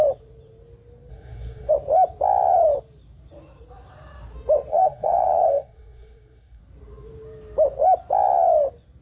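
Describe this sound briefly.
Spotted dove cooing.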